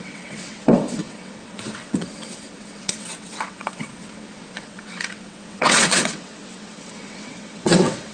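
Small tools and items being picked up and put down on a wooden workbench: scattered light knocks and rustles, with a sharp knock about half a second in and a longer, louder rustle about five and a half seconds in. A faint steady hum runs underneath.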